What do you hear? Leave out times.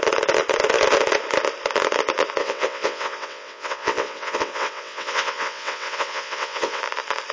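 Aerial fireworks going off in rapid, irregular succession.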